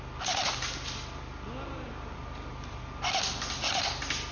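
Airsoft rifle firing short bursts of rapid shots: one burst about half a second in, then three more in quick succession near the end.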